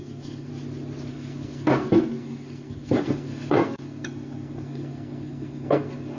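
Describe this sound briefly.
Dough being rolled out and handled on a hard worktop.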